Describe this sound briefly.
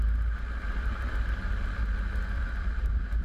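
Cozy Mk4's pusher piston engine running steadily at low power during the taxi after landing, heard from the cockpit with a heavy low rumble.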